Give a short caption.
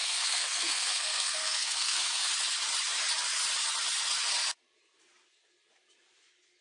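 Metalworking tool sounds in a series of cuts.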